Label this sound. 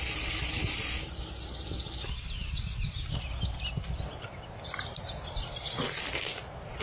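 bird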